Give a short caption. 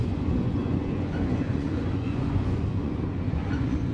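Loud, steady rumble of a double-stack intermodal freight train's well cars rolling past, steel wheels on rail, with scattered clicks as the wheels cross rail joints.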